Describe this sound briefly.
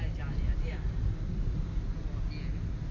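Steady low rumble of a car driving along an open road, heard from inside the cabin.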